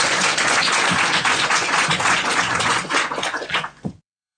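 Audience applauding, which cuts off abruptly about four seconds in.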